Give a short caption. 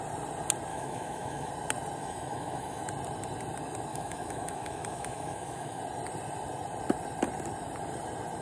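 Seafood broth simmering in a cast iron skillet on a propane camp stove burner, a steady hiss.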